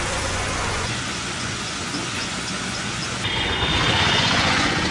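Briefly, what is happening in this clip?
Heavy dump trucks driving past on a road: a low engine drone with swells as each one passes.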